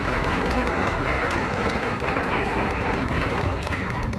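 Audience applauding, many hands clapping at once in a steady dense patter.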